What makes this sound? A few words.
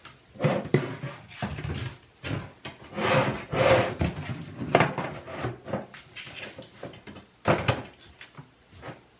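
bottles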